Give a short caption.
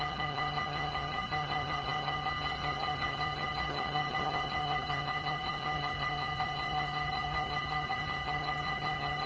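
Dutch level-crossing warning bells ringing in rapid, even strokes as the crossing activates and the barriers lower.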